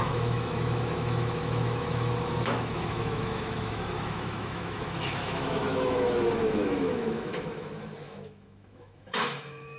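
Laguna 18bx 3 HP bandsaw running steadily with no belt squeal, its drive belt just retensioned. The owner thinks this has cured the squeal. About five and a half seconds in, the saw is switched off and winds down with falling pitch until it stops. A sharp knock follows about nine seconds in.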